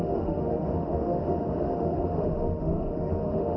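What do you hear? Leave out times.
Steady low wind rumble buffeting the microphone of a camera on a moving bicycle.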